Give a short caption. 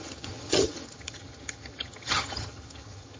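Glossy slime being stretched and pressed, giving irregular sticky crackles and sharp pops as trapped air bursts, with several loud single pops scattered through.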